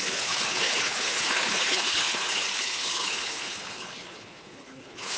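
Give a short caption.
Man-made geyser erupting: a jet of water and spray with a loud, steady rushing hiss.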